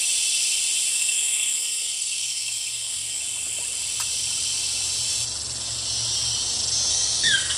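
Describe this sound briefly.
Dense rainforest insect chorus of high, steady buzzing and trilling.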